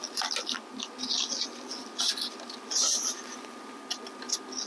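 Scattered short scrapes and squeaks of a carved foam piece being pressed and fitted into place against the roadbed by hand, with a sharp click about half a second in.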